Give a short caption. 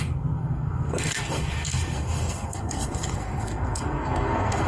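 Light metallic clicks and scraping of a feeler gauge and valve adjusting tool on a rocker arm's adjusting screw, setting valve clearance on a Honda/Acura 3.2L V6.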